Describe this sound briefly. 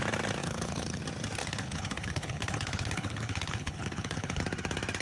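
Several racing lawn mowers' small engines running and revving as the mowers drive past.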